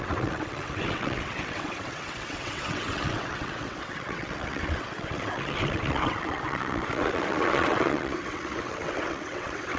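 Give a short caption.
Road and wind noise from a moving vehicle in light traffic, with wind buffeting the microphone.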